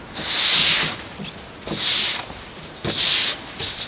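Snow swishing in slow, regular strokes, about one a second.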